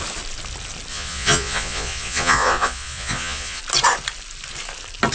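Chicken curry sizzling in a wok while a metal ladle stirs it, the ladle knocking and scraping against the pan a few times.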